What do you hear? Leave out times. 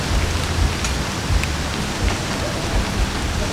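Steady rain falling in a forest, an even hiss with a low rumble of wind underneath and a few faint sharp ticks.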